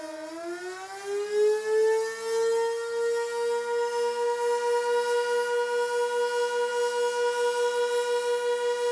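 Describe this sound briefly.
Sentry 16V1T-B outdoor warning siren sounding its Attack signal.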